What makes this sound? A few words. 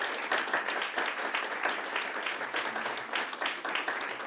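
applause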